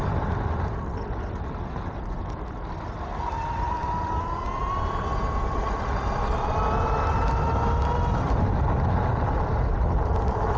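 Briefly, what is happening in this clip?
Electric bike under way: the motor's whine rising and falling in pitch with speed, over a steady low rumble of wind and tyre noise.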